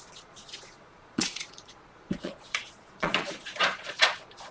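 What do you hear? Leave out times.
Trading-card packaging and a stack of cards being handled and opened on a table.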